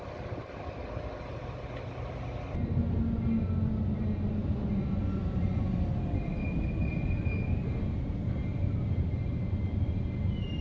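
Metra bilevel commuter train rolling by at a platform. About two and a half seconds in, the sound changes to the inside of a Nippon-Sharyo gallery cab car slowing into a station: a steady low rumble and hum, with high brake and wheel squeals twice.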